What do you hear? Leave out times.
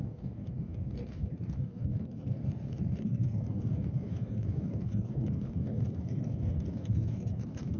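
Jet airliner on takeoff.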